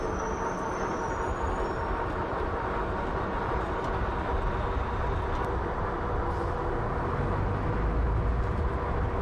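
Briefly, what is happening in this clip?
Lectric XP e-bike's hub motor whining steadily while riding, its pitch drifting slightly with speed, over low wind rumble on the microphone.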